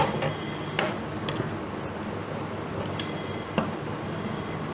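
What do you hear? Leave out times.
Large fabric shears cutting through cloth backed with fusing paper: a handful of irregular sharp snips, a few with a brief thin metallic ring from the blades.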